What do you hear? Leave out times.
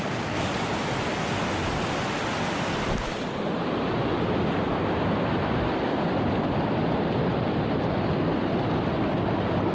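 Mountain trout creek rushing over boulders through riffles and small cascades: a steady, loud rush of water.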